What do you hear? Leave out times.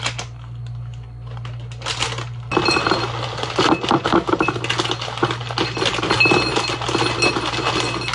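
Plastic granola bag crinkling as it is opened and handled, with granola clusters poured from it into a glass bottle in runs of crackling and clicks.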